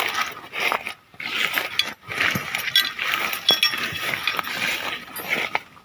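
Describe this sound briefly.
Walking through tall grass and weeds: leaves and stems rustle in short bursts with each stride, with a few sharp clicks and clinks among them.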